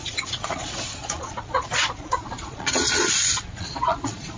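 Chickens clucking, with scattered small clicks and one louder, noisy burst a little past two and a half seconds in.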